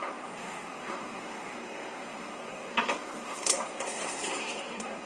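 Metal spatula scraping and clicking against a nonstick frying pan as it is worked under a cooking pancake: a few light clicks just after the start and a cluster of sharper scrapes about two and a half to three and a half seconds in, over a faint steady hiss.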